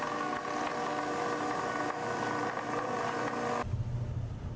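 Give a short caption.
Deck winch hauling a longline black cod trap aboard: a steady mechanical whine with several held tones over noise.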